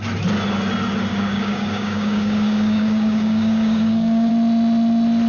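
Silvercrest Monsieur Cuisine food processor's blade motor running at high speed, chopping onion pieces in the mixing bowl. It starts abruptly, holds a steady pitch for about five and a half seconds, and begins to wind down right at the end.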